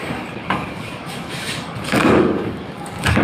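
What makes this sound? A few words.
knocks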